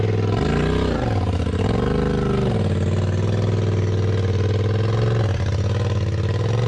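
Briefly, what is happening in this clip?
Polaris RZR side-by-side engine running at low revs while rock crawling, its pitch rising and falling with the throttle.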